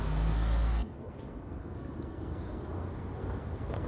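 City street traffic: a loud, low rumble of a passing vehicle for about the first second, cut off suddenly, then a quieter, steady traffic hum.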